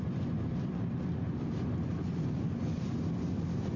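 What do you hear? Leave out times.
Steady cabin noise of an Airbus A350-900 at cruise altitude: a constant low rumble of airflow and engines heard from inside the passenger cabin.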